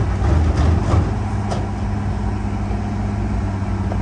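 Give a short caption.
Heavy diesel engines of dump trucks and a bulldozer running, their low note swelling and easing as the load changes.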